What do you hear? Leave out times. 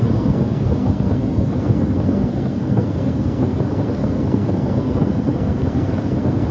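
Steady road and engine noise inside a moving car's cabin.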